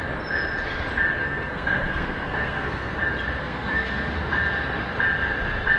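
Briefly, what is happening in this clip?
Amtrak Siemens Charger diesel locomotive rolling slowly into a station.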